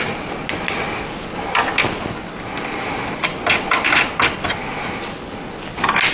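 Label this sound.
metal brackets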